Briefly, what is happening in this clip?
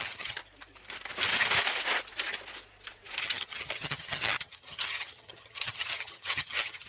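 Plastic food packets crinkling and rustling as they are handled and hung on clip hooks, with a few small clicks.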